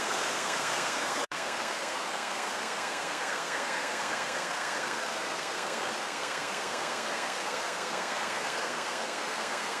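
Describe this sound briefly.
Horcones River rushing over boulders and small cascades: a steady, even rush of water.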